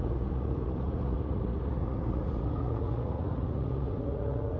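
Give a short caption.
Honda X-ADV's 745 cc parallel-twin engine under way on the road, mixed with heavy wind noise on the camera microphone.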